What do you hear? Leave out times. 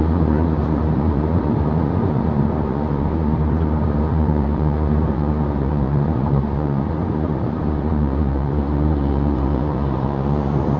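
Cabin noise of a Volkswagen Golf 6 GTI Edition 35 cruising at motorway speed: the steady drone of its turbocharged 2.0-litre four-cylinder engine mixed with tyre and road noise.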